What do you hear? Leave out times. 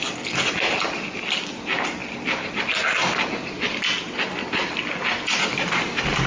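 Eating sounds: a metal fork scraping and clicking against an aluminium foil tray of rice, with chewing, as a series of irregular crisp clicks.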